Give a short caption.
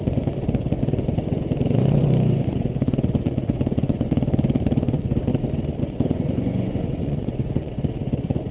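Yamaha WR450F's single-cylinder four-stroke engine running under way on a dirt bike, its revs rising and falling with the throttle.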